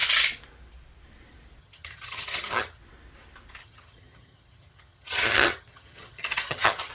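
Foam packing wrap rustling and crinkling as fingers pick at it to open it: three short bursts, then lighter crackling near the end.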